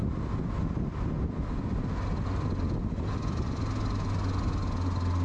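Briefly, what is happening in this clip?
Turbocharged 1994 Mazda Miata's 1.8-litre four-cylinder engine and exhaust, driving at low speed with road and wind noise.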